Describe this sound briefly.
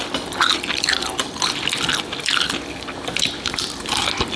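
Close-miked biting and chewing of sauce-coated fried chicken drumsticks, with frequent sharp crunches of the fried breading.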